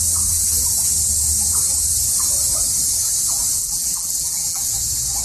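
Steady high-pitched insect chorus, with faint scattered short chirps and a low rumble beneath.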